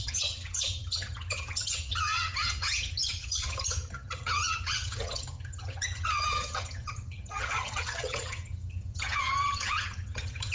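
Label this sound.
monkey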